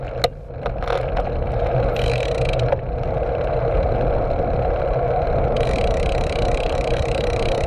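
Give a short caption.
Bicycle riding noise picked up by a camera on the handlebar stem: steady tyre and wind rush with a few sharp knocks and rattles over bumps.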